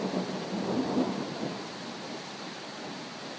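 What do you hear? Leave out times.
Steady heavy rain falling on trees and rooftops.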